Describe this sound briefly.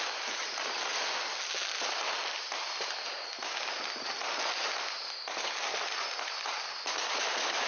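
New Year's Eve fireworks and firecrackers going off all around in a dense, unbroken barrage of cracks and bangs.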